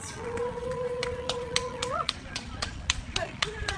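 A spectator cheering and clapping at the end of a pony's round: one long held "whoo" on a single pitch that flicks upward as it ends, then a couple of falling calls, over steady claps at about four a second.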